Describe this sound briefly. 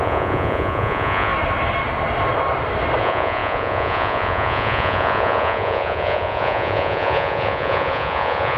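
Twin-engine Airbus jet airliner at takeoff power, a loud steady rumble that carries on as it climbs away.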